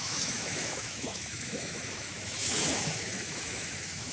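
Small waves washing onto a shingle beach, a hissing surge over the pebbles swelling about two and a half seconds in and again near the end.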